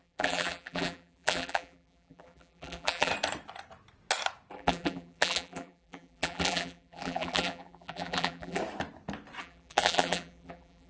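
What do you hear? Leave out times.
Small brass and metal binocular parts (rings, eyepiece barrels and lens cells) clinking and clattering as they are dropped one after another into a plastic tub. The clinks come irregularly.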